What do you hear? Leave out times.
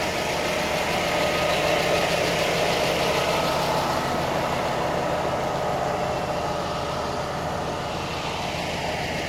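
Engine of a Scania K320IA articulated bus idling steadily, growing louder as the microphone approaches the rear of the bus.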